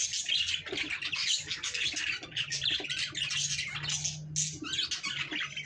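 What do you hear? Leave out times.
Budgerigars chattering: dense, fast warbling and chirping.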